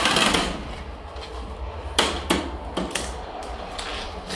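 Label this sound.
debris handling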